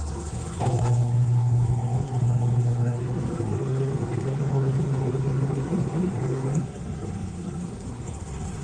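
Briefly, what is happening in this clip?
Sharp top-load automatic washing machine running its spin-dry cycle, a steady motor hum.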